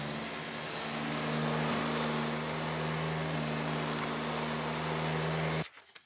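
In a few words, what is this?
vacuum cleaner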